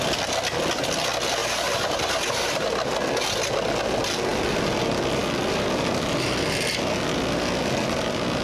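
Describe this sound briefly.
Two Beyblade Burst spinning tops with 3D-printed metal upgrades whirring as they spin and skid across a plastic stadium floor, a steady grinding whir.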